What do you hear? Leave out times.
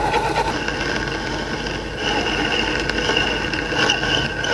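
Small DIY lathe spindle turning a brass workpiece while a boring bar cuts inside its bore: a steady motor whine with several fixed tones over a rough cutting noise, changing in tone and loudness a few times as the cut goes on.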